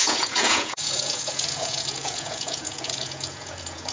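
Hot oil sizzling in a two-handled kadai, with quick scraping strokes of stirring in the first second, then a steady hiss that slowly fades.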